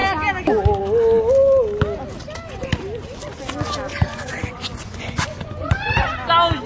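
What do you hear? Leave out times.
Players' voices calling out during a volleyball rally, one call drawn out, mixed with a few sharp slaps of the volleyball being hit.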